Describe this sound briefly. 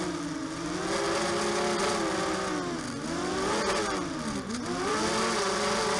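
ZMR250 mini quadcopter's DYS BE1806 brushless motors and propellers buzzing close to the onboard camera, the pitch rising and falling constantly as the throttle changes in flight.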